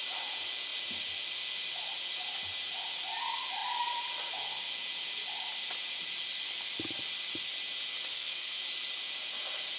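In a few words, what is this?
cicadas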